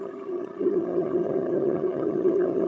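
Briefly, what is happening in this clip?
Underwater ambience heard through a diver's camera: a steady low drone carried through the water, wavering in loudness.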